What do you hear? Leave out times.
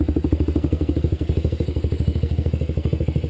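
Dirt-bike engine idling steadily.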